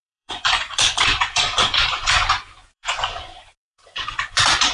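Computer keyboard typing: quick runs of keystrokes starting about half a second in, with short pauses between runs.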